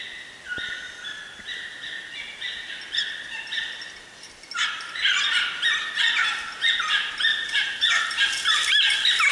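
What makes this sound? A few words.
hunting dogs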